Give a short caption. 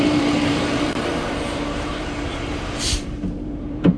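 BMW 540i's 4.4-litre V8 idling steadily while the freshly refilled cooling system bleeds, after a valley pan and oil separator replacement.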